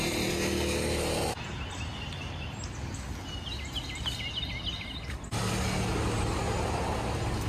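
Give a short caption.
Outdoor ambience with a low steady rumble, changing abruptly at each cut between clips, and small birds chirping now and then.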